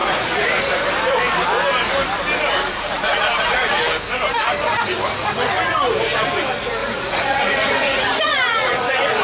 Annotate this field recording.
midnight in downtown. crowd standing in a row in front of a disco, soundmap international, social ambiences/ listen to the people - in & outdoor nearfield recordings